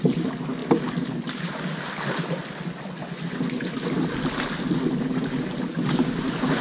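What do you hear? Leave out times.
Kayak being paddled: water splashing with scattered small knocks and drips from the paddle strokes.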